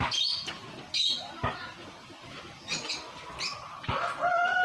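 A rooster crowing: one long call that starts near the end, over a few sharp clicks and short high chirps.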